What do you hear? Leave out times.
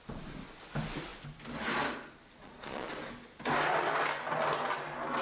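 A wooden desk drawer being pulled open.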